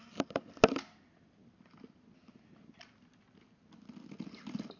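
Handling noise: two sharp knocks within the first second, then faint rubbing and crinkling.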